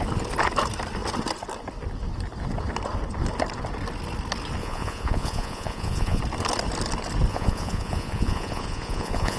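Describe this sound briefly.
Mountain bike riding downhill on a rocky dirt singletrack: a steady rough rumble of tyres on dirt, with frequent sharp knocks and rattles as the wheels hit stones.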